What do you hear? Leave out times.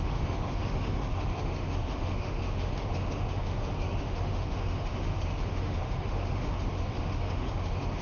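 TCDD diesel locomotives idling at a station platform: a steady, loud, low engine rumble.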